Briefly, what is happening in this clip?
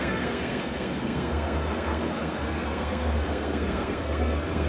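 Grape destemmer and cleated grape elevator running together: a loud, steady mechanical rumble with a low hum as destemmed grapes are carried up into a fermentation tank.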